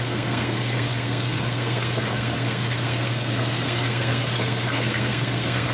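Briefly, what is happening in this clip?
Thin-cut chicken breast frying in hot oil, a steady sizzle, over a steady low hum.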